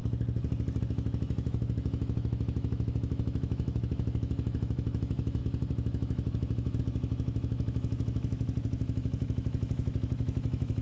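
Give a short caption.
Yamaha R15's single-cylinder four-stroke engine idling steadily through an Akrapovic-branded aftermarket slip-on muffler, with an even, rapid exhaust pulse.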